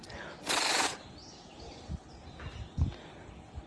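A tiger giving a single short, breathy chuff, a puff of air through the nose, about a second in: the friendly greeting call of a tiger.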